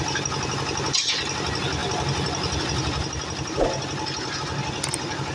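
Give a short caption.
Portable concrete mixer running steadily with a low engine hum.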